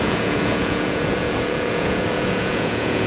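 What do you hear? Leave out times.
Yamaha MT-07's 689 cc parallel-twin engine and exhaust running steadily under way, with wind rush on the microphone. The pitch briefly rises a few times.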